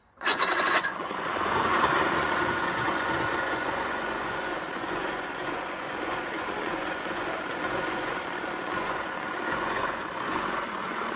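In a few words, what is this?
outboard motor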